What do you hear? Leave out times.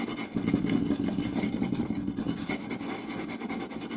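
Fingers scratching and tapping fast on a round wooden plate.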